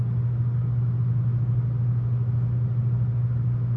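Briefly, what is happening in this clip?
A steady low hum with a faint even hiss behind it, unchanging and with no other events.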